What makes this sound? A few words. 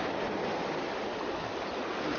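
waves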